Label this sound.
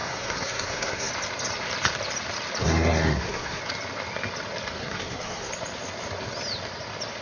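cow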